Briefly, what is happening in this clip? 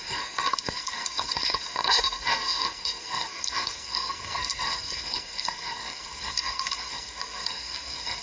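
Irregular light clicks, clinks and knocks of the rowing eight's oars and fittings.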